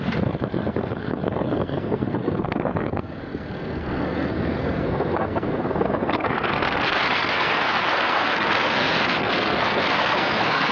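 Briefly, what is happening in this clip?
Wind buffeting the microphone over the road noise of a moving motorcycle.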